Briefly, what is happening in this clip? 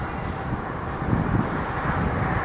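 Electric train running through a rail yard.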